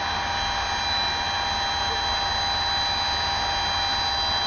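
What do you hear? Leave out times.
Steady low electrical hum with a few faint, steady high-pitched whines over a hiss of background noise; nothing starts or stops.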